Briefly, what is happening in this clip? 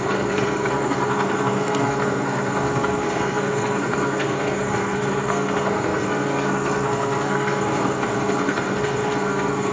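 13-inch South Bend metal lathe running through a cut in an aluminium block: a steady mechanical hum with a thin high whine and a hiss, unchanging throughout.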